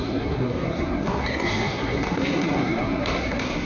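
Table tennis rally: the plastic ball clicking off the bats and bouncing on the table, several quick hits with short ringing pings. The loudest hit comes about two and a half seconds in.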